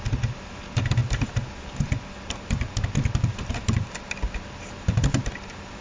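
Typing on a computer keyboard: irregular keystrokes, with a few louder clicks about half a second in and near the end.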